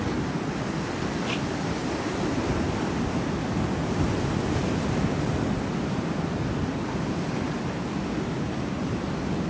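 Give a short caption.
Ocean surf washing against a rock shelf, a steady wash of noise with no breaks.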